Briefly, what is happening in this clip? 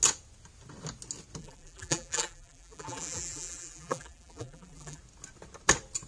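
Irregular clicks and snaps of needle-nose pliers pulling spade connectors off a fence energizer's circuit board and the board being handled inside its plastic case.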